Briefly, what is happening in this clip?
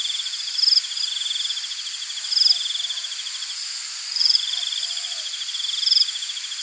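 Insects chirping.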